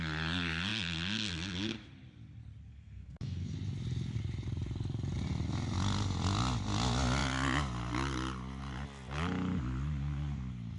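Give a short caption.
Motocross motorcycle engines running hard, their pitch rising and falling rapidly as the throttle is worked.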